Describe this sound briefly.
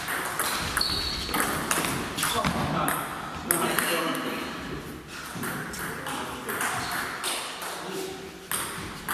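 Table tennis rallies: the ball clicks sharply off the bats and the table in quick repeated strikes, pausing between points.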